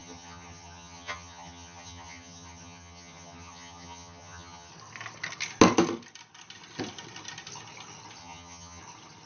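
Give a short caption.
Wash water draining out of a Zeny portable RV washing machine, a steady running-water hiss.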